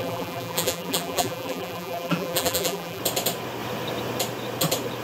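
Computer mouse button clicking: about a dozen faint, sharp clicks, some single and some in quick runs of three or four.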